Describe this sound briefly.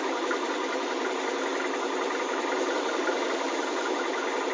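An engine idling steadily.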